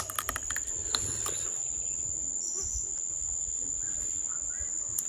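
A steady high-pitched insect trill, like a cricket's, runs throughout. A few sharp clicks about half a second to a second in come from biting into a green umbu fruit.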